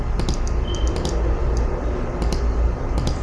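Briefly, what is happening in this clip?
Computer mouse button clicking, single clicks and quick pairs at irregular spacing, as grid squares are filled in one at a time in cross-stitch charting software. A low steady hum runs underneath.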